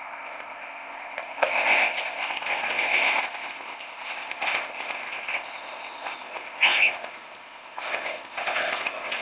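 Caterpillar excavator's diesel engine and hydraulics running with a steady hum, under repeated rough bursts of crunching, scraping metal as its grapple crushes an overturned junk vehicle. The sharpest crunch comes about six and a half seconds in.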